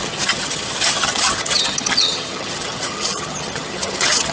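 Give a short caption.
Crackling rustle of a cucumber vine and dry leaves as a large ripe cucumber is handled and picked.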